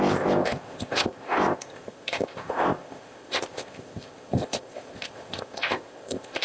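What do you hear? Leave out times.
Wooden batten strips knocking and clattering as they are handled and laid on the roof deck.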